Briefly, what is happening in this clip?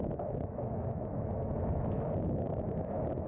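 Storm wind buffeting the microphone over the steady rush and rumble of heavy seas on a fishing boat's open deck, with many short ticks and knocks.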